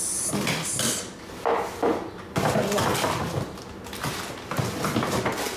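Cardboard gift box being opened and handled: rustling with a few sharp clicks and knocks, the loudest a little under one and a half seconds in.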